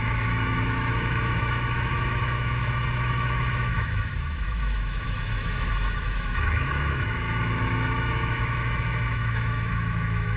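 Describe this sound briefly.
Honda Transalp 650's V-twin engine running steadily while the motorcycle is ridden.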